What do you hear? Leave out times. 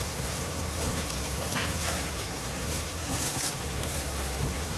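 Aquarium air stone bubbling over a steady hum from the tank's equipment.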